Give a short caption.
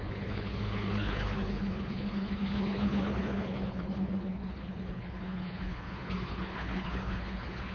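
Road traffic on a busy multi-lane city street: cars and buses passing close by, a continuous mix of engine and tyre noise that swells and eases as vehicles go past.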